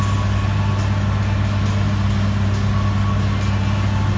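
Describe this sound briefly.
Steady low drone of a train standing idle at the station platform, holding one level and pitch throughout.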